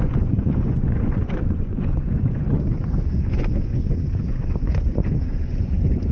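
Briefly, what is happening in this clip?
Wind buffeting the microphone and tyre rumble as a mountain bike descends fast over a bumpy dirt trail, with frequent sharp clicks and rattles from the bike jolting over the bumps.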